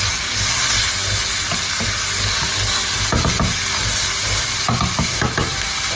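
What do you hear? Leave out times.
Pork belly cubes sizzling in a nonstick pan as a wooden spoon stirs them.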